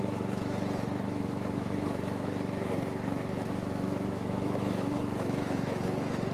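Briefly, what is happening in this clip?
Parkside PBM 132 B1 petrol lawn mower's 132 cc four-stroke engine running steadily under load while mowing grass about 20 cm tall, working without trouble.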